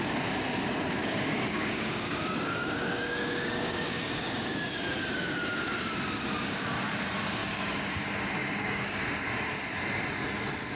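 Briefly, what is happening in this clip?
Bombardier CRJ-200's twin rear-mounted GE CF34 turbofans running at taxi power: a steady jet roar with a high whine.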